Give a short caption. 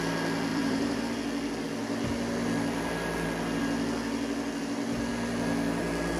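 Hoover Junior Exclusive U1206 upright vacuum cleaner switched on.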